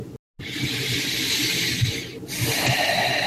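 Slow, deep breathing of a person meditating close to a microphone: two long breaths with a short break between them. There is a single faint click about two seconds in.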